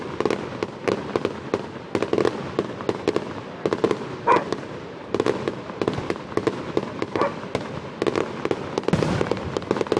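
Fireworks display firing in rapid volleys: dense strings of sharp pops and crackles, coming in clusters every second or so, with the loudest bang a little under halfway through.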